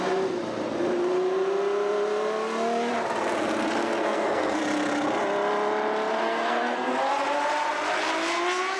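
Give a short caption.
1972 Tecno PA 123/3 Formula One car's 3-litre flat-twelve (180° V12) engine being driven hard. Its pitch climbs in repeated pulls, each ending in a quick drop.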